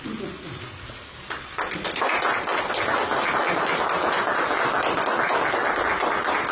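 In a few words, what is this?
applause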